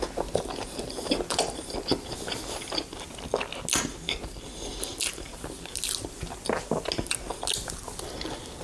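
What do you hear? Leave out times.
A person biting and chewing a McDonald's Big Mac: soft wet mouth sounds broken by many small sharp clicks and smacks.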